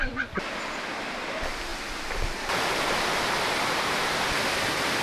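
Steady rushing of Cambugahay Falls, a tiered waterfall pouring into a pool. It comes in louder about two and a half seconds in and then holds even.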